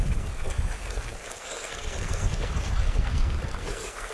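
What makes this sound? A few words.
wind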